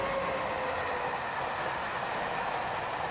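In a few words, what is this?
freight train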